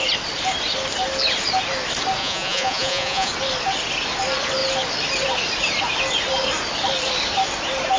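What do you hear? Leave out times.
Small birds chirping and twittering.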